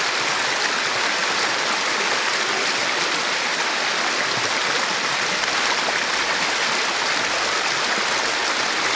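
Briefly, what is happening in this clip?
Shallow rocky stream rushing and splashing steadily over stones and a small cascade close by, loud and unbroken.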